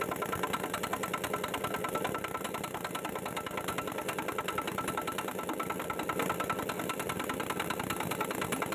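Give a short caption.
An engine runs steadily and loudly.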